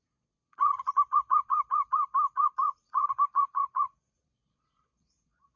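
Zebra dove cooing: a fast run of short notes, about six a second, for about three seconds, with a brief break partway through.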